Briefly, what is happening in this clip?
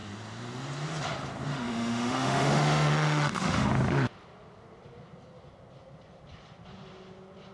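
Rally car engines at full throttle on gravel, revving hard and shifting gears, with pitch dipping under braking and climbing again as the cars pass.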